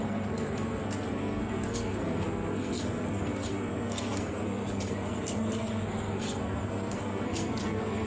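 Close-up eating sounds of mutton curry and pulao: wet squishing and irregular small clicks of chewing. A steady low hum runs underneath.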